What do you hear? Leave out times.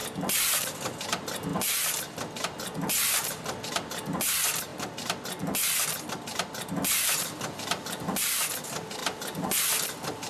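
Automated fork-forming press and its pneumatic feeder running through repeated cycles.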